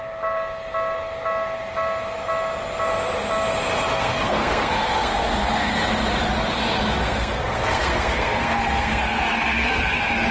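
Japanese railway level-crossing warning bell ringing, a repeated ding about twice a second. From about four seconds in, an electric Tokyu Toyoko Line commuter train runs past close by, and its wheel and running noise drowns out the bell.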